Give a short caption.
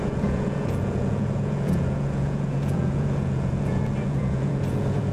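Cessna 210 Centurion's six-cylinder piston engine and propeller droning steadily in flight, heard from inside the cockpit.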